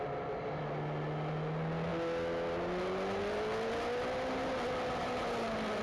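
Yamaha YZF-R6 inline-four engine heard from on the bike, under a loud rushing noise. The engine pitch climbs steadily for a few seconds as the bike accelerates, then falls away near the end.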